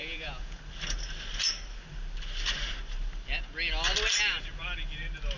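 Aluminium extension ladder being extended by hauling on its halyard rope, with rasping scrapes as the rope runs and the fly section slides. Sharp metallic clanks come from the ladder, the loudest about one and a half seconds in and again midway.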